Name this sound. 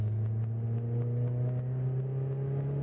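car engine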